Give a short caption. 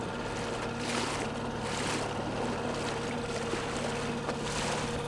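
Small dinghy outboard motor running steadily at low speed, with water splashing along the hull and some wind on the microphone.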